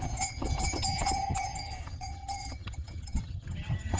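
Neck bells on a herd of livestock clinking and clanking over and over, many bells at once, as the animals move.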